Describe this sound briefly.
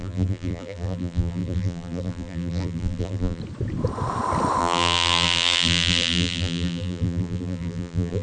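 Thick, low bubbling of a boiling cauldron brew, a steady run of irregular pops.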